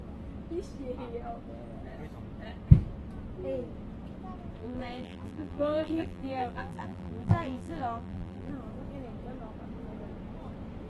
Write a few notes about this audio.
Many tourists under the trees, Very hot weather, Zoom H2n MS+ XY